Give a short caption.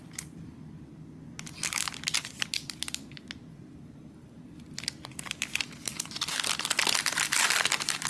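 Foil-lined plastic wrappers of collection-card gummy packs crinkling as they are handled and torn open, in several bursts of crinkling.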